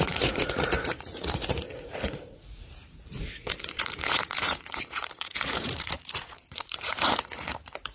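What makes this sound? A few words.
card pack wrapper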